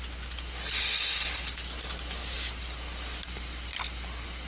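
Computer keyboard keys tapped in a quick run of light keystrokes, then, after a pause, two sharp mouse clicks about half a second apart near the end.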